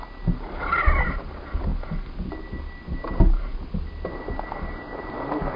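RC rock crawler's electric motor and drivetrain whining thinly as it crawls over snow, the whine dropping in and out. There is a brief wavering squeal about a second in, and scattered low thumps, the strongest a little past three seconds.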